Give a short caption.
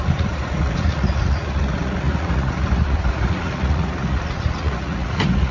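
Diesel engines of construction machinery running steadily, a low rumble.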